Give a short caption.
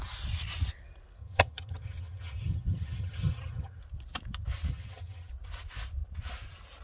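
Wet cement mortar being pressed and smoothed by hand around a window frame on a block wall: uneven scraping and rubbing.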